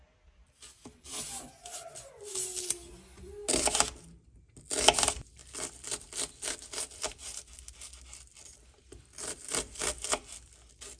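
Kitchen knife dicing vegetables on a wooden cutting board: a run of sharp chopping strikes, about three a second, with a couple of louder cuts in the middle.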